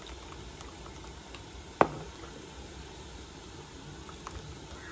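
Thick peanut dipping sauce simmering in a wide pan, a faint steady bubbling. A metal ladle gives one sharp clink against the pan about two seconds in.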